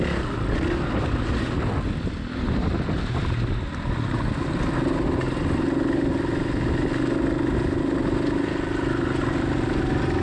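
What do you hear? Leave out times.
Motorcycle engine running under way on a dirt trail, its pitch rising and falling with the throttle over a steady low rumble.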